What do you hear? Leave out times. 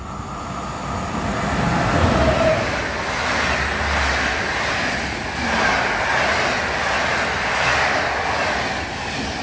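EP09 electric locomotive hauling a train of Intercity passenger coaches through a station at speed.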